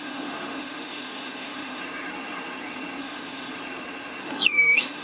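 Hallicrafters S-108 tube shortwave receiver hissing with static and faint signals as its dial is tuned across the 40-metre amateur band. About four and a half seconds in, a loud squealing whistle sweeps up and back down in pitch for about half a second as a strong signal is tuned through.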